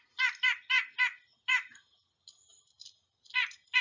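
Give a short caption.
White-breasted nuthatch calling a series of short 'ank' notes.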